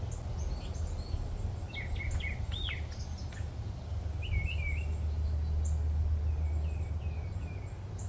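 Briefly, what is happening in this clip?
Birds chirping and calling outdoors: many short high calls scattered throughout.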